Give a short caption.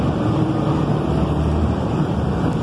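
Inside a 2013 Gillig Low Floor transit bus cruising at speed: the steady drone of its Cummins ISL9 diesel engine mixed with road and tyre noise in the cabin.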